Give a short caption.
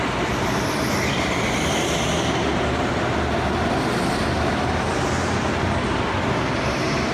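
Go-karts running laps on an indoor track: a steady din of kart motors throughout.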